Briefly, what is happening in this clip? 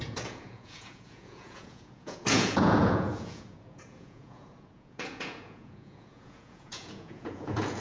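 Three arrows shot from a recurve bow.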